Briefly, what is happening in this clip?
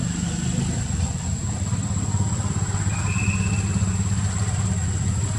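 A steady low rumbling hum, like an engine running some way off, under a thin steady high tone.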